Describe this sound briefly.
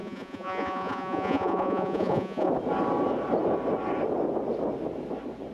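Diesel locomotive air horn sounding a chord over the noise of the moving train and wind.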